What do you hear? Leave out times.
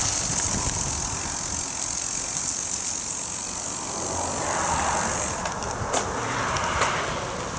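Wind buffeting the microphone during a bicycle ride, with the bicycle rolling along an asphalt path.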